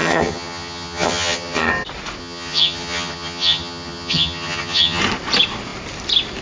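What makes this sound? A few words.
birds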